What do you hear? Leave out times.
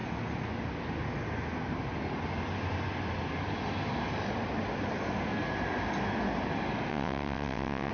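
Outdoor city ambience: steady road-traffic noise.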